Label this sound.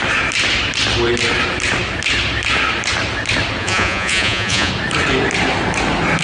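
jump rope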